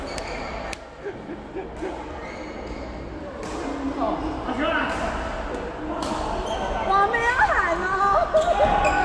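Voices talking and calling in a large echoing badminton hall, over scattered sharp clicks and squeaks from rackets, shuttlecocks and shoes on nearby courts. The voices grow louder in the second half.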